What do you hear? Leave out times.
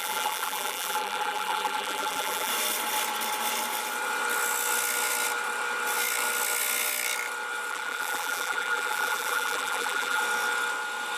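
Grizzly G0462 variable-speed wood lathe running with a steady whine. Hand-held sandpaper hisses against the spinning aromatic cedar bowl, louder at times as the pressure changes.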